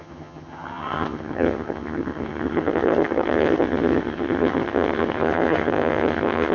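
Hoofbeats of a band of horses galloping: a dense, fast clatter that builds from about one and a half seconds in and stays loud as the riders close in. Just before it comes a short wavering animal call.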